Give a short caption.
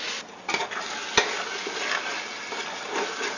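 A metal spoon stirring a sizzling masala of onions, tomatoes and curd in hot oil in a metal pot, scraping and clinking against the pot.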